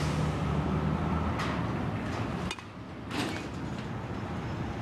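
A sharp crack of a baseball bat hitting a machine-pitched ball about two and a half seconds in, with a couple of softer knocks around it over a steady low hum.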